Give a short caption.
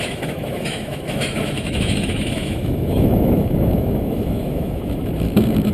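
Roller coaster train rumbling and rattling along its steel track.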